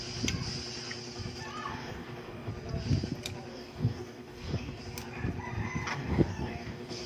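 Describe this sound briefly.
Close-up eating sounds: chewing and hand-to-mouth eating of rice and fried fish, with irregular soft thumps and clicks.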